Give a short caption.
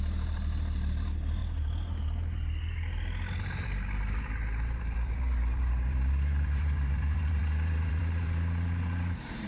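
Truck engine pulling under acceleration, heard from inside the cab, with a high whine that climbs steadily in pitch as it gathers speed.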